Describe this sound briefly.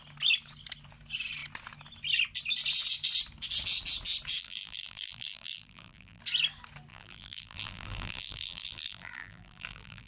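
Budgerigars calling.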